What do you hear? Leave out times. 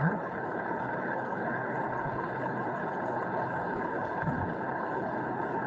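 Steady, muffled underwater noise picked up by a camera below the surface, with a low hum and a few faint knocks.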